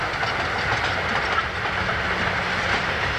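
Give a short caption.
Steam locomotive running past, a steady rush of train noise growing slowly louder.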